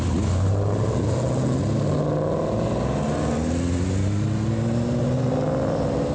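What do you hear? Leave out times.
Ford Mustang's engine and exhaust accelerating hard away, its pitch climbing and dropping back several times as it shifts up through the gears.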